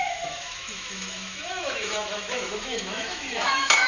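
Pakoras sizzling as they deep-fry in a pan of hot oil, a steady hiss, with voices talking over it that grow louder near the end.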